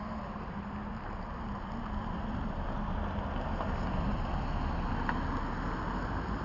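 E-flite 3D Beast RC airplane's motor and propeller droning high overhead, the pitch wavering up and down as the throttle changes during aerobatics.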